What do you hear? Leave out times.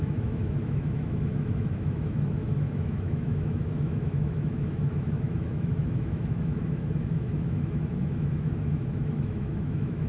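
Steady low drone inside the passenger cabin of a Boeing 787-8 Dreamliner in flight: engine and airflow noise.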